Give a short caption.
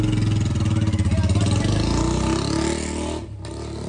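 Royal Enfield single-cylinder motorcycle with a long-bottle 'Long Punjab' aftermarket silencer, running with an even thumping exhaust beat. The beat grows louder.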